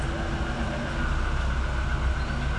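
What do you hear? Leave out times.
A steady low mechanical rumble and hum, with a few faint, short, high chirps now and then.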